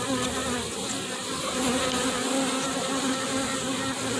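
Honeybees buzzing in an opened nuc hive: a steady colony hum, with a buzzing tone that comes and goes as bees move around.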